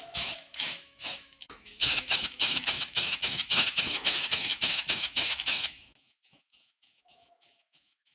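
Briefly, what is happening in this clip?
Rapid back-and-forth abrasive hand strokes rubbing on metal, as when scrubbing rust off the meat grinder's parts.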